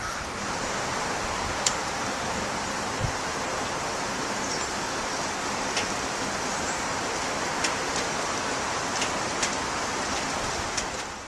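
Steady outdoor background noise with a bird call near the start and a few faint clicks scattered through it.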